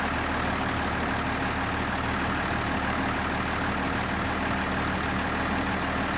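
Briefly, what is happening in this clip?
1993 Dodge Ram 250's Cummins 5.9-litre 12-valve 6BT inline-six turbo diesel idling steadily after a cold start.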